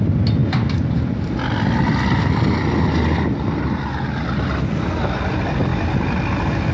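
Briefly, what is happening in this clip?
Continuous engine drone from a helicopter and boats working a tuna purse-seine set at sea.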